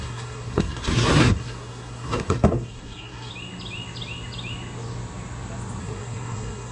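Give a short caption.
Wooden boards being laid out on a plywood sheet.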